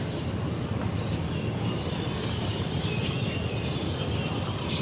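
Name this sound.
ambience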